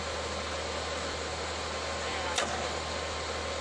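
An engine running steadily, most likely the machine lifting the concrete septic tank. A single sharp click or clank comes about two and a half seconds in.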